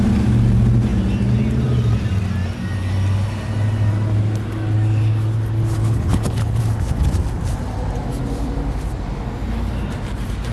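A motor vehicle's engine running close by, a loud low steady hum that eases off about seven seconds in. A few sharp clicks come near the middle.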